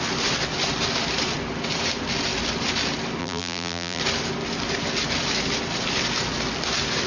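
A thin clear plastic bag crinkling and crackling as hands handle it and try to open it.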